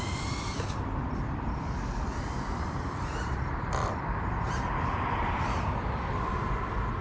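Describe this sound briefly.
GEPRC Cinelog 35 FPV drone's motors whining at a distance, the pitch rising and falling as the throttle is worked, over a steady low rumble.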